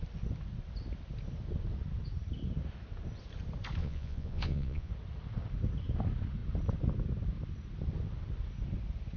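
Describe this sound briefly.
Wind rumbling on the microphone, uneven and low.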